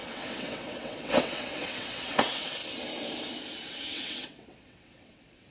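Gas cutting torch hissing as it cuts a rivet head off a steel truck frame's spring hanger, with two sharp pops a second apart. The hiss drops abruptly to faint about four seconds in.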